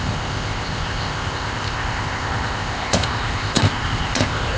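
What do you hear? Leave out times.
Steady low outdoor background noise.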